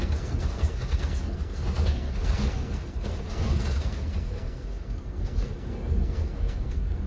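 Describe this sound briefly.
City bus driving, heard from inside the cabin: a steady low engine and road rumble with occasional rattles and knocks.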